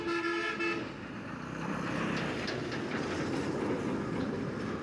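A vehicle horn sounds in one steady blast that cuts off about a second in. A motorcycle then runs at low speed, its engine blending with road and street noise.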